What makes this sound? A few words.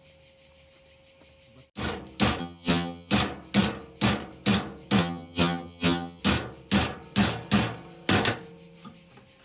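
hammer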